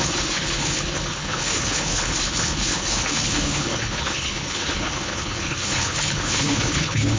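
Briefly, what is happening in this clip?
Tocino boiling in its liquid in an aluminium wok: a steady bubbling hiss with scattered small pops as the water cooks off.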